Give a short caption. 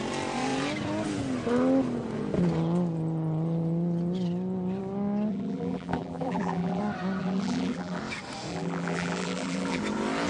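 Drift cars' engines revving hard while sliding sideways.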